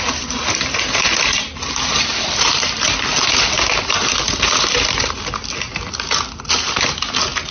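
Plastic bag of fruit crinkling and rustling as it is handled and emptied, with many irregular crackles.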